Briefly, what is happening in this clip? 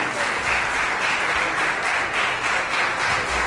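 Concert audience applauding in a hall, a steady sustained clapping.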